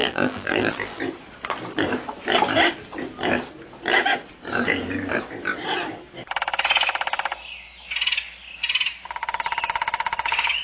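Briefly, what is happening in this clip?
A run of animal sounds. First a steady low bubbling and hum of an aquarium.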